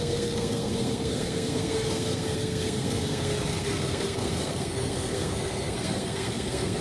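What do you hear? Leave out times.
Mini bike engine running steadily under way, its pitch drifting gently up and down with the throttle, over a constant rushing noise.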